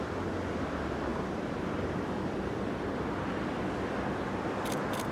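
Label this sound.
ocean waves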